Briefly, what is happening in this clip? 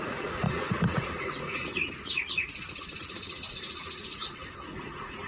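Small bird chirping: a few short falling chirps.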